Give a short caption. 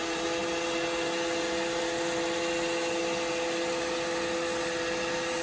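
iRobot Roomba 614 robot vacuum running steadily as it drives back to its charging dock: an even whir of its vacuum motor and brushes, with a steady whine of several held tones.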